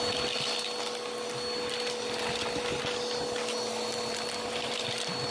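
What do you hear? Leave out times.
Bissell PowerForce upright vacuum cleaner: a few clicks.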